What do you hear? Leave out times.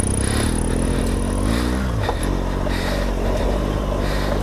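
BMW R 1200 GS boxer-twin engine running under way on a dirt trail, its revs rising and falling several times with the throttle. Frequent knocks and rattles come from the bike jolting over the ruts.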